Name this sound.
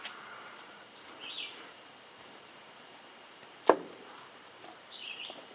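cooking pot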